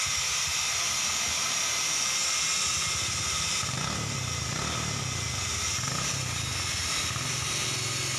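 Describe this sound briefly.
Honda Supra X 125 motorcycle's single-cylinder four-stroke engine running through its rusted-through muffler, newly rebuilt in stainless steel.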